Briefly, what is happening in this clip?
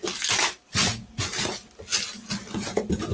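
Bubble wrap and plastic crinkling and rustling as it is pressed into a cardboard box, with the cardboard flaps folded and the box handled, giving irregular crackles and small knocks.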